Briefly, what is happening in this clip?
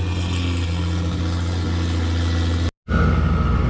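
Drift car engines revving, their pitch rising and falling.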